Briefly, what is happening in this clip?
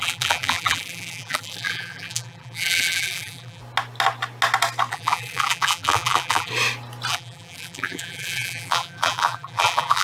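Hands taking small screws out of a Sangean ATS-909X2 radio's circuit board and setting them down on the desk: irregular light clicks, taps and scratches in clusters with short pauses, over a faint steady low hum.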